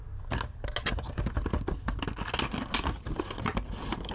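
A cardboard Funko Pop box being opened by hand: a dense run of rustles, scrapes, clicks and crinkles as the tape is cut, the top flap is lifted and the plastic insert is handled, starting about half a second in.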